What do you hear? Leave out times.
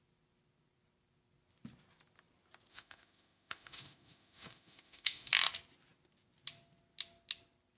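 Hands handling a wire, small metal terminals and a crimp tool on a tabletop: scattered rustles and light clicks with short pauses between them.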